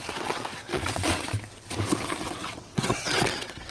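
Plastic tackle boxes being handled and set down, giving a series of irregular knocks and clunks.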